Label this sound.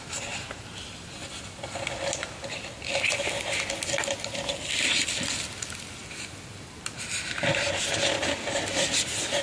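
packaging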